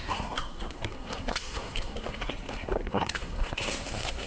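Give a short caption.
Close-miked biting and chewing of a fried bun with a crisp golden crust: irregular crunches and wet mouth sounds.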